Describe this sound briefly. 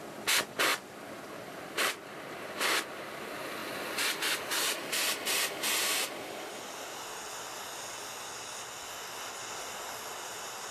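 Oxy-acetylene cutting torch.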